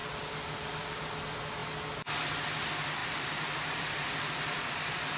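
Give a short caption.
Wheat pouring from opened hatches in a grain store's overhead conveyor onto the heap: a loud, even rushing hiss over the steady hum of the conveyor running.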